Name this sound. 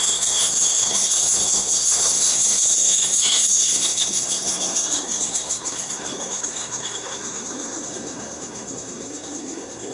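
model steam locomotive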